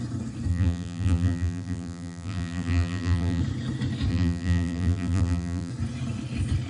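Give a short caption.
InSinkErator garbage disposal running with a steady motor hum and low churning rumble as it grinds popcorn and other food scraps washed into it, with irregular clicks as pieces drop in.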